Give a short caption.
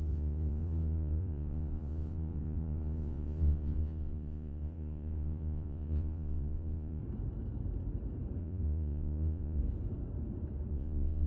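Car driving on a road, heard from inside the cabin through a dashboard camera: a steady low rumble of engine and tyre noise.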